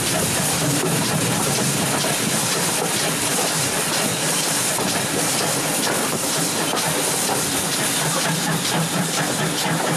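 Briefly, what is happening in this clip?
Pannier tank steam locomotive No. 9681 working a train: a rapid, even run of exhaust beats over a steady hiss of steam, heard close up from the carriage behind it.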